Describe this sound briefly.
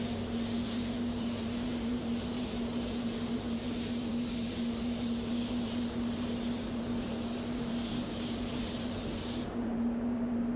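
Satajet X5500 spray gun hissing as it sprays water-based metallic base coat, over a steady low hum.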